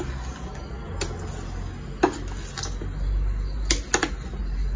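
A handful of light, irregular clicks and taps as a spatula knocks against a plastic mixing bowl while fruit salad is stirred, over a low rumble.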